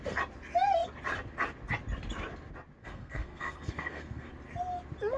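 Dog vocalizing in answer: several short whining, talking-like calls among bursts of panting, the last near the end rising and falling. One call sounds like "mom".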